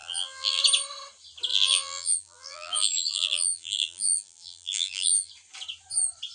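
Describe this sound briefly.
Several songbirds chirping and twittering at once, blackbirds among them, many short high calls overlapping without a break.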